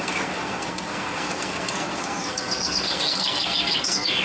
burg/wupper, steinweg: sesselbahn - the city, the country & me: under a supporting tower of a chairlift
rope of chairlift passes over the sheaves, singing bird (different height position)
the city, the country & me: may 6, 2011
Solingen, Germany, 6 May 2011, ~12:00